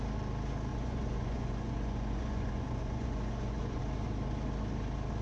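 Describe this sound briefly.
Garden tractor engine running steadily at a constant speed.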